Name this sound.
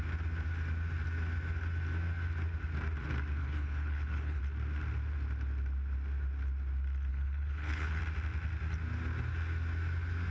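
snowmobile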